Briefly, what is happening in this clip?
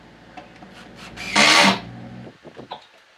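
Cordless drill driving screws into a wooden rail.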